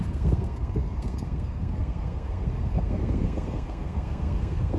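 Pickup truck driving on a gravel road, heard from inside the cab: a steady low rumble of tyres on gravel mixed with wind noise. It cuts off suddenly near the end.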